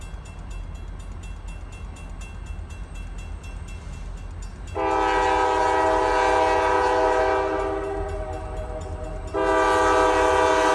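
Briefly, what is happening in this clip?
Grade-crossing warning bell ringing in a steady rapid rhythm over the low rumble of an approaching diesel locomotive.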